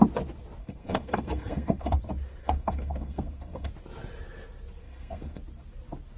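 Irregular light clicks and taps, busiest in the first half, as a nut is fitted by hand onto the top stud of a rear coilover shock absorber through the strut tower.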